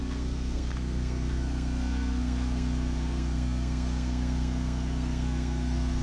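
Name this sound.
generator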